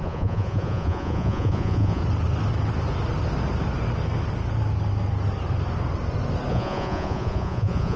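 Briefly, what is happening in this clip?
Honda Beat 125cc scooter's single-cylinder engine running as it rides slowly through traffic, with a steady low rumble of engine and road noise and the other motorbikes and cars around it.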